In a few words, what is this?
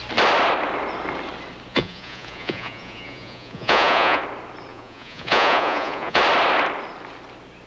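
gunshot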